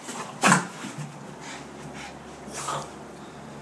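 Boston terrier making short breathy huffs while it jumps about, the loudest a little under a second in and another near three seconds.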